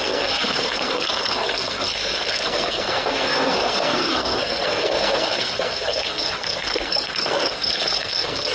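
An insect chirping steadily, about four pulses a second, over a continuous crackling, rustling noise.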